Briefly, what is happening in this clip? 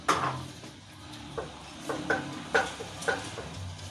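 A wooden cooking stick stirring in a stainless-steel pot, knocking and scraping against the metal sides at irregular intervals.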